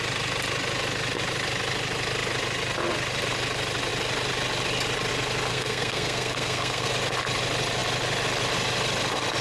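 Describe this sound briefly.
Toyota Hilux diesel engine running steadily at low revs while the vehicle crawls down a rocky descent, getting louder as it comes close, with scattered sharp clicks and knocks of stones under the tyres.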